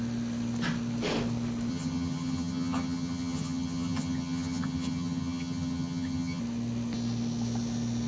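Steady low electrical hum, with one sharp knock about a second in and a fainter tick a little later.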